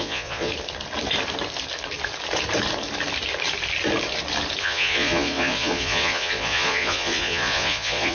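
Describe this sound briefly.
An egg deep-frying in hot oil in a wok: a steady sizzling crackle of many small pops, with the odd louder pop.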